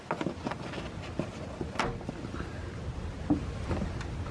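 Plastic push-pin retainers being pressed back into a Jeep Wrangler JK's plastic grille, giving a series of short sharp clicks, the loudest about two seconds in.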